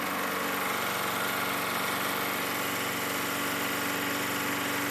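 Push lawn mower's small single-cylinder engine running steadily on fuel vapor drawn through a homemade hose-and-can feed, in place of its worn-out carburetor.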